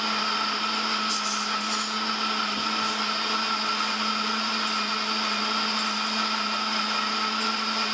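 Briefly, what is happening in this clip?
Instant Ace countertop blender running steadily, blending a smoothie of bananas, ground flax seed, hemp and water: an even motor hum with a high whine over it.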